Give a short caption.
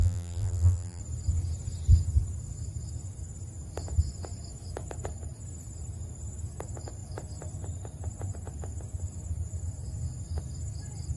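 Insects chirring steadily and high-pitched, one of them in a fast pulsing trill, over a faint low rumble, with a few soft clicks.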